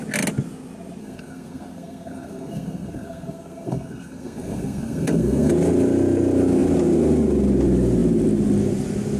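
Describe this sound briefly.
Car engine heard from inside the cabin.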